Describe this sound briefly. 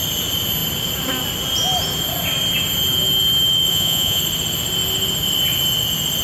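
Insects droning steadily in several high-pitched tones.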